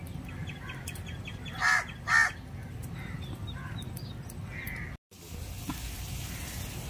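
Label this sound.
crow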